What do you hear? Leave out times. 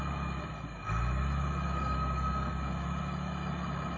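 John Deere 650H LT crawler dozer's diesel engine running steadily as the machine travels on its tracks, growing louder as it comes closer.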